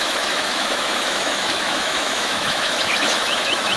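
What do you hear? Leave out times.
Shallow creek running fast over a rocky bed: a steady rush and babble of flowing water.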